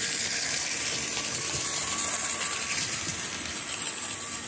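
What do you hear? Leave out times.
Model trains running along the track.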